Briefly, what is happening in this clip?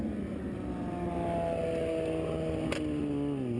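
Sport-bike engine revving as a stunt rider works the throttle.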